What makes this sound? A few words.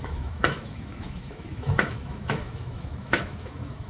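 water drip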